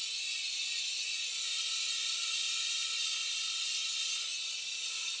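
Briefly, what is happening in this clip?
Paint spray gun hissing steadily as it sprays a fine mist of paint onto bare metal toy parts.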